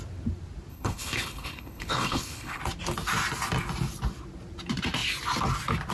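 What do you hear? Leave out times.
Pages of a paper photo book being turned by hand: paper rustling and flicking in short, irregular bursts with quieter gaps between.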